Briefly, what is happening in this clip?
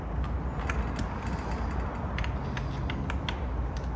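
Irregular light clicks and rattles of a 2021 Dodge Challenger's plastic center console bezel being handled while a wiring connector is plugged into it, over a steady low hum.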